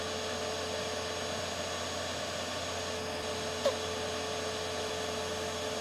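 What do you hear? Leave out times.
Steady hum and hiss of bench equipment with a faint held tone, broken by a few light clicks as fine tweezers lay a jumper wire on a phone logic board.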